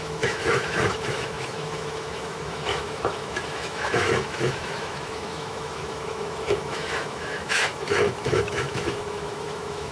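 Chip-carving knife cutting into wood: irregular short, scratchy cuts and crackles, the sharpest about seven and a half seconds in, over a steady hum.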